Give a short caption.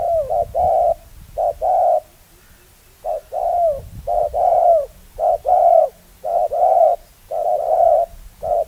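Spotted doves giving rapid, repeated short coos in a territorial confrontation between a caged decoy dove and a wild dove eager to fight.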